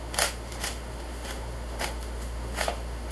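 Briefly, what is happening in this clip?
Plastic 3x3 speed cube clicking as its layers are turned by hand while it is scrambled.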